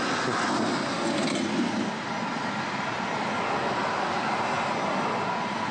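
Airbus A319-112's CFM56-5B turbofan engines at climb power as the airliner climbs away after takeoff: a steady rushing jet noise with a faint steady whine. A short sharp click a little over a second in.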